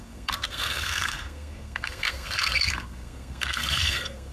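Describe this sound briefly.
Plastic toy vehicles being handled and picked up off a carpet: a faint series of about seven short rustling, clicking bursts.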